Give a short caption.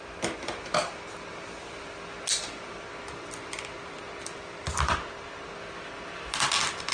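Small handling sounds: scattered light taps and clicks of craft tools being moved on a cutting mat, and plastic wrap and a zip bag crinkling as a piece of gum paste is unwrapped.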